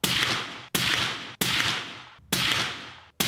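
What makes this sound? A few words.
rifle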